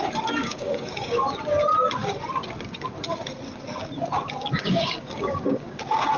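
Dry red dirt and grit trickling from a hand onto a loose pile of the same dirt: a soft patter with many small, sharp clicks of grains landing.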